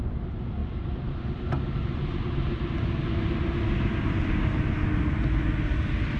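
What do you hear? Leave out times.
Highway traffic passing: a semi-trailer truck and other vehicles go by, tyre and engine noise swelling and fading in turn.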